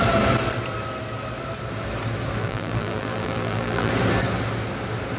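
A steel pick working a guide band out of the seal groove in a pneumatic actuator's end cap: small, irregular clicks and scrapes of metal on the cap, over a steady low hum.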